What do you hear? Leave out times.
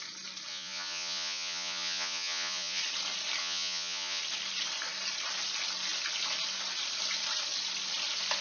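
Floured pork chops frying in hot oil in a stainless steel skillet: a loud, steady sizzle that starts suddenly as the chops go into the pan, with a few sharp clicks.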